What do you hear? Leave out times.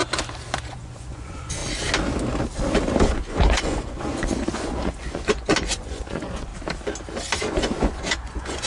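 Scattered clicks, knocks and rustling as a convertible soft top is pulled and worked at its front latches by hand, mixed with bumps of the camera being handled. The top has too much tension on it to latch one-handed.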